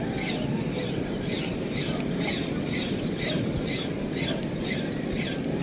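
Shimano baitcasting reel being cranked to retrieve a lure, giving a short squeak with each turn of the handle, about two and a half a second, over a steady low rumble.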